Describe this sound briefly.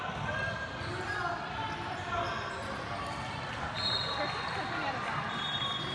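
Basketball game heard in an echoing gym: spectators chattering indistinctly, a ball bouncing on the hardwood court, and several short, high-pitched squeaks.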